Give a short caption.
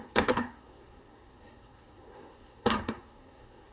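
A wood-mounted rubber stamp knocking down onto card stock on a wooden work table, in three clusters of quick knocks.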